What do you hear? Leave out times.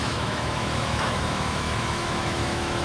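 Computerized single-needle quilting machines running on a factory floor: a steady mechanical hum with several steady tones.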